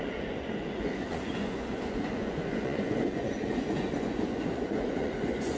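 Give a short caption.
New York City Subway R46 train running along the track beside the platform: a steady rumble of steel wheels on rail with clickety-clack over the joints and a faint high wheel squeal.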